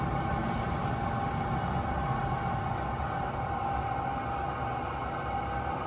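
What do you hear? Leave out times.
Kone MiniSpace service lift car travelling, heard from inside the cab: a steady low rumble with a constant hum of several steady tones.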